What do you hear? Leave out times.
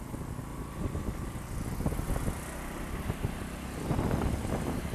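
Motorcycle being ridden along a road: low engine and road noise, uneven.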